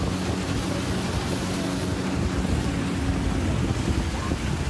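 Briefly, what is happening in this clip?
Outboard motor of an aluminium coaching launch running under way, its pitch stepping up and down a few times as the throttle changes, over wind and water noise.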